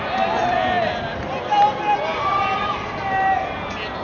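Several voices shouting at once, long drawn-out calls overlapping one another, as from players or fans calling out at a baseball game.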